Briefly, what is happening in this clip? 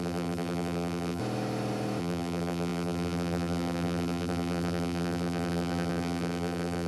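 Yamaha MT-10's crossplane inline-four engine running under way as the bike is ridden.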